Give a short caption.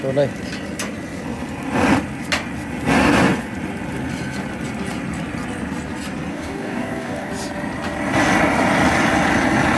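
Long-handled propane torch burning with a steady hissing rush as it singes the hair and skin of a wild hog carcass.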